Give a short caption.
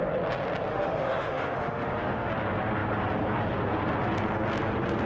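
Aircraft flying overhead at an air show: a loud, steady rushing engine noise with a slowly sweeping, phasing tone as the planes pass.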